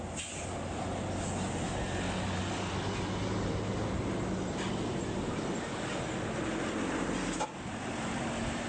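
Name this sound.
bus engine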